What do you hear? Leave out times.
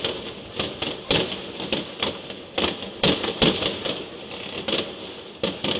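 Fireworks going off all over a town at New Year.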